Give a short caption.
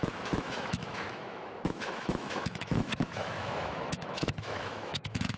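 Aerial fireworks going off in a dense barrage.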